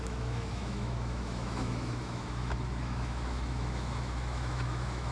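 Boat engine running steadily at trolling speed, a constant low hum under the rush of wind and water.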